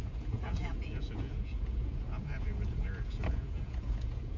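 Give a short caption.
Steady low rumble of a vehicle's engine and tyres heard from inside the cabin as it drives along a rutted dirt road.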